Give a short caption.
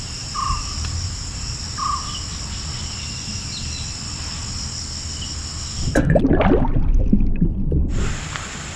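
Steady high-pitched insect drone of a forest soundscape.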